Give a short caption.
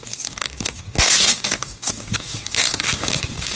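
Silver foil wrapper of a baseball card pack crinkling and tearing open in a series of rustles.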